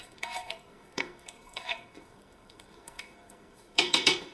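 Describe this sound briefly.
A spatula scraping thick condensed soup out of a metal can, with scattered clicks and clinks against the can and the slow cooker's crock.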